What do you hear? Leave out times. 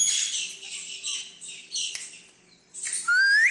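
Indian ringneck parakeet giving a string of short, harsh screeching calls.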